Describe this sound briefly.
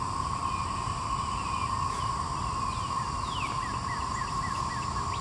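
Chorus of 13-year periodical cicadas (Magicicada) making a steady, unbroken drone.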